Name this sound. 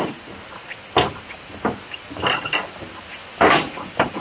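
footsteps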